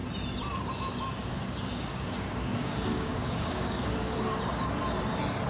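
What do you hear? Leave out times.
A hatching duckling peeping faintly from its egg.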